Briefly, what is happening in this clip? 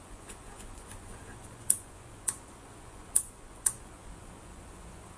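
Keys of a Commodore SR-36 calculator's keypad being pressed.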